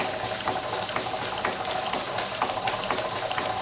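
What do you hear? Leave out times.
Stuart model beam engine running on live steam from a gas-fired boiler: a steady hiss with faint, irregular light ticks through it.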